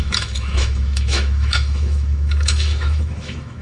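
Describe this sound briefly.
Tofaş four-speed gearbox being shifted by hand on a workbench: repeated metallic clicks and knocks from the gear lever and selector mechanism.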